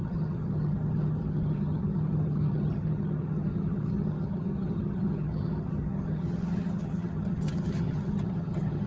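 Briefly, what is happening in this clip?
Steady low machine hum with a constant droning tone, unchanging throughout.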